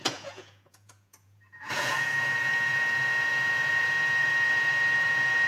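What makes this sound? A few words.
food processor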